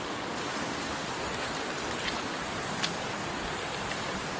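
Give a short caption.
Creek water rushing over rock cascades, a steady rushing hiss.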